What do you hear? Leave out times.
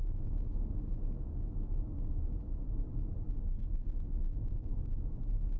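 Steady low rumble of a car driving on a paved road, heard from inside the cabin.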